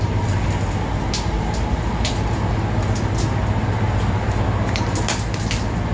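Steady low mechanical hum, with a few short, sharp ticks scattered over it, several of them close together about four and a half seconds in.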